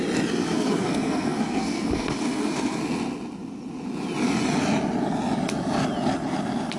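Handheld gas torch flame running with a steady rushing sound as it toasts the inside of a hollowed-out bread loaf; the sound weakens for about a second midway, then comes back. A few faint clicks.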